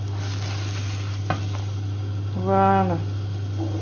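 Banana pancake batter sizzling in a hot non-stick frying pan, over a steady low hum, with a single light click of the spatula against the pan about one and a half seconds in.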